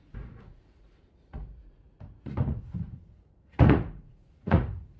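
Plywood hatch lids in a boat's plywood floor being set and dropped into their openings: a series of wooden thunks about a second apart, the loudest about three and a half seconds in.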